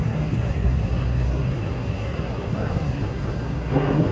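Steady low drone of a large exhibition hall's background noise, with faint distant voices that get a little louder near the end.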